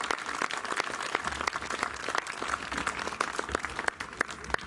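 Audience applauding: many hands clapping, thinning out near the end.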